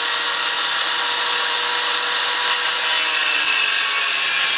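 Handheld angle grinder with a small cutoff wheel running and cutting through a steel bolt on a stake-pocket tie-down: a steady, mostly high-pitched grinding noise.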